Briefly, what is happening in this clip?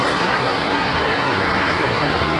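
Steady, even rushing background noise with no speech and no distinct events.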